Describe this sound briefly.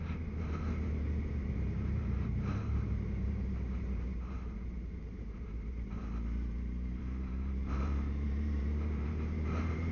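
Suzuki B-King's inline-four engine running as the bike rolls along at moderate speed.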